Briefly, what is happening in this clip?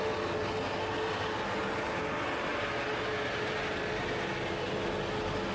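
Diesel engines of heavy trucks climbing a steep grade in slow traffic, a loud, steady drone with a held tone throughout.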